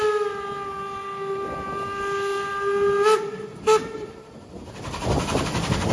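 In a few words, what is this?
steam whistle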